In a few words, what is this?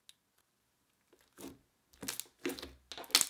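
slime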